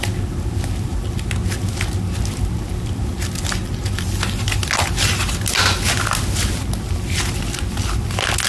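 Thick white slime stretched and pulled apart by hand, crackling softly, with several sharp pops and snaps in the second half.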